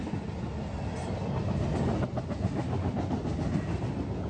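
CSX freight train's cars rolling past: a steady rumble of steel wheels on rail, with a few sharp clicks about half a second in and again about two seconds in.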